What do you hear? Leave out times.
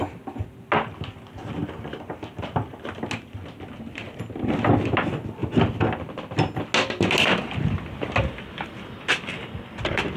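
Handling noise of a phone being carried and moved about, with irregular knocks and rustles.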